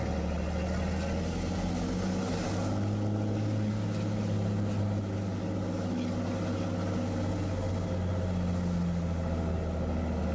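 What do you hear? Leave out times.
Straight-piped 6.7L Cummins inline-six turbo diesel of a 2010 Dodge Ram 3500, heard from inside the cab, running under load as the truck climbs a grade. Its 5-inch side-exit exhaust is loud.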